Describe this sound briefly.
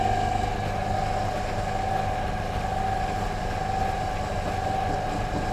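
Sealey SM27 metal lathe running: a steady motor whine over a low hum while a turning cut is taken.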